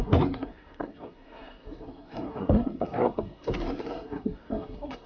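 A few loud knocks and scrapes, with rough rustling between them, as a lightweight carbon/kevlar solo canoe is handled past boulders on a rocky trail.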